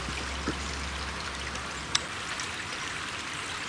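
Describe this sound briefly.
Small forest stream trickling steadily and faintly.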